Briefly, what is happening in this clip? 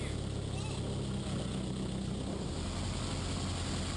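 1946 Piper J-3 Cub's four-cylinder engine and propeller running loudly at low power on the ground, heard from inside the cockpit.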